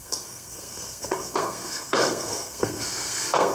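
Footsteps on a rocky cave floor: about six sharp knocks and scrapes, unevenly spaced roughly half a second to a second apart, each with a short echo.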